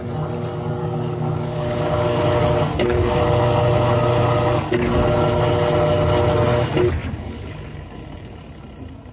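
Electrolux LAC17 top-load washing machine agitating on its turbo setting: the motor hums with steady tones over churning water, and the hum breaks and changes pitch about every two seconds as the wash action reverses. About seven seconds in the motor stops and the sound dies away.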